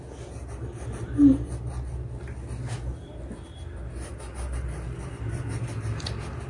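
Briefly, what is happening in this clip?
Yellow coloured pencil scratching on paper in short back-and-forth colouring strokes, with faint ticks of the lead on the page.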